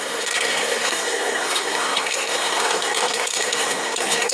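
Light, scattered clicks and taps of a computer monitor being handled and fitted against a swing arm's mounting plate, a few sharper knocks near the end, over a faint steady high tone.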